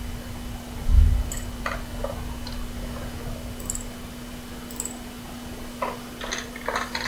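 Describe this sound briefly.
Computer mouse clicks.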